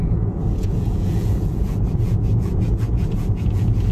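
Car driving at low speed, heard from inside the cabin as a steady low road and engine rumble. A run of light clicks and rubbing comes through near the middle.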